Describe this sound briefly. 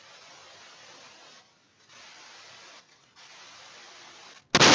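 Rubbing, hissing noise in several stretches separated by short gaps.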